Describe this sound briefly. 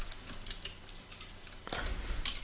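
Typing on a computer keyboard.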